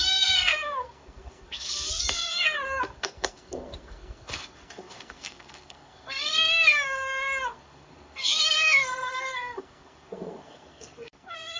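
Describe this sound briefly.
A calico cat meowing repeatedly, about six drawn-out meows with quiet gaps between them, several falling in pitch.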